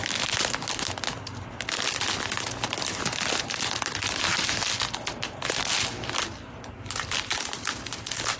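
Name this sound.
plastic bags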